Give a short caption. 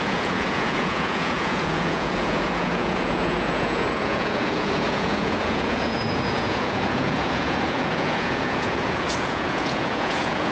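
Street traffic: cars and buses passing in a steady stream, the sound swelling and ebbing as each vehicle goes by.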